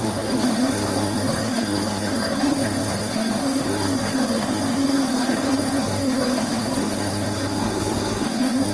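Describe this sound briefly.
Hoover Logic front-loading washing machine in a fast spin, its drum and motor giving a loud, steady hum.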